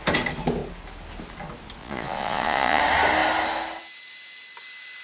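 A few knocks, then an electric heat gun's blower starts about two seconds in: a rush of air with a motor whine that rises in pitch, running for about two seconds before dropping away sharply, leaving a faint steady hiss and a thin high tone.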